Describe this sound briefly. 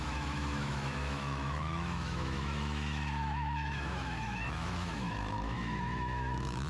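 Sport motorcycles revving hard and held at high revs, with rear tyres skidding and squealing on tarmac as they drift and spin in circles.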